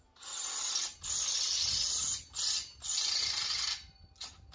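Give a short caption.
Power drill boring into a hardened steel bolt.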